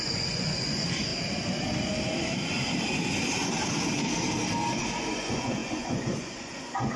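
A London Underground Northern line 1995-stock train pulls out of the station, its wheels rumbling steadily on the rails. The sound fades as the last car draws away, with a short knock near the end.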